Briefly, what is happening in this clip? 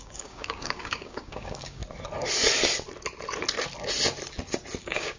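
Close-miked eating sounds of a man eating carbonara buldak instant noodles: wet chewing and mouth smacking.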